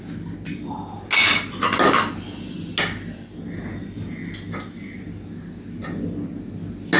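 Metal spoon knocking and scraping against a metal biryani pot while the rice is mixed. There is a sharp clatter about a second in, a few lighter knocks after it, and four quick strikes near the end.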